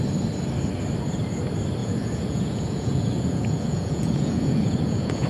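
Night insects, crickets, chirring steadily in several high, unbroken tones over a low, steady rumble.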